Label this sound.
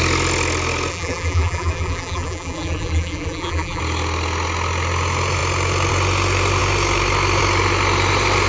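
tractor engine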